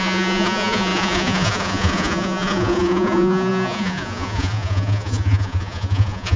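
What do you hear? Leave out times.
Snorkelled ATV engine revving as the quad plows through deep pond water.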